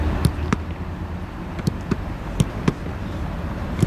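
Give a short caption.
Footfalls of a group of footballers jogging on artificial turf: scattered sharp steps at an uneven rhythm, over a low steady rumble.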